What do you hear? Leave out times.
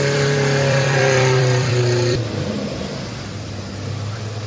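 Suzuki Jimny off-roader's engine revving hard in deep muddy water, its pitch rising and easing.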